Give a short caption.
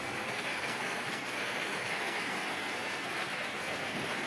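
Heavy rain falling on wet pavement and road, a steady, even hiss of rain.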